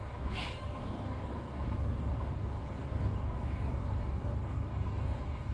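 Diesel truck engine idling: a steady low rumble, with a brief hiss about half a second in.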